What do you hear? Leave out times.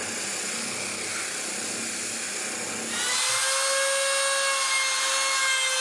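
A band saw cutting MDF runs steadily.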